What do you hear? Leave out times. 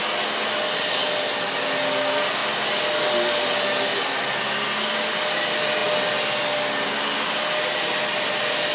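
Shark Infinity bagless upright vacuum switched on.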